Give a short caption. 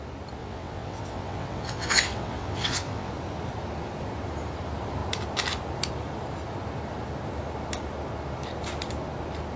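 Small metal parts clinking and scraping as they are picked up off a steel anvil and fitted to a knife: a few sharp clinks.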